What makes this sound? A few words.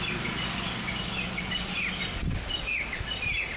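bird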